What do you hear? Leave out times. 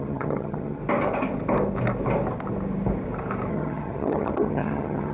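Petrol being pumped into a motorcycle's fuel tank: a steady low hum from the fuel dispenser, with scattered clicks and knocks.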